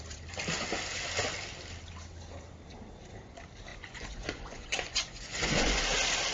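Water sloshing and splashing in a hot tub, with a few sharp knocks about four to five seconds in and louder splashing near the end as a man steps into the water.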